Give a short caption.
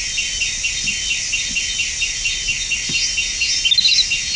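Forest insect chorus.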